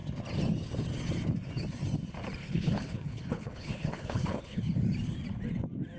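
Electric R/C monster trucks racing on dirt: a high motor and gear whine rises and falls as they throttle up and back off, over a low rumble, with scattered clatter from tyres and chassis hitting the ramps.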